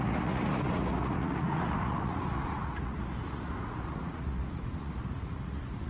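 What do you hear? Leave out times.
A road vehicle passing by.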